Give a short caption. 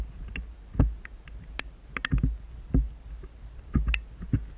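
Irregular knocks and thumps from a handheld camera being carried along a rocky ledge.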